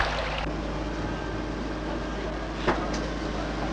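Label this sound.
water splash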